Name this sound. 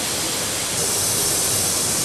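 airbrush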